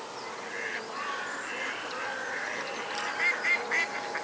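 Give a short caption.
A flock of Canada and greylag geese honking and calling over and across each other on the water.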